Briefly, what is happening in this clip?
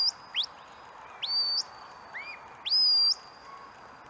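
Shepherd's whistle commands to a working sheepdog.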